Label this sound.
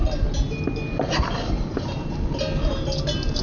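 rooster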